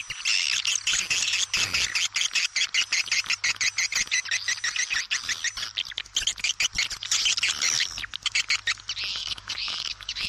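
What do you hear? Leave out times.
Swiftlet calls from a swiftlet-house lure recording.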